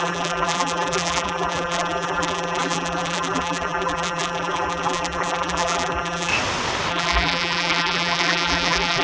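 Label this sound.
rain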